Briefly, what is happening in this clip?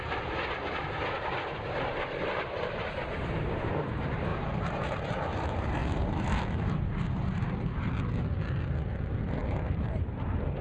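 Loud, steady jet engine noise of an F/A-18 Hornet fighter flying past overhead.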